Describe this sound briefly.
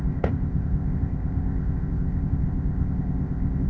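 Container ship under way: a steady low rumble of its machinery with a constant hum.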